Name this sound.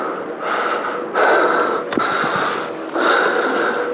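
breathing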